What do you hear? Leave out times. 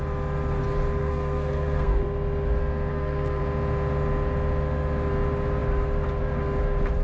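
Hitachi ZX48U mini excavator's diesel engine running steadily at working speed, with a constant whine from the hydraulics as the boom and arm move the bucket. A few short knocks come through now and then.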